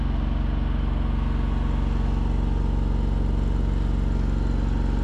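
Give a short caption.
The engine of an AGT Industrial LRT23 mini skid steer idling steadily.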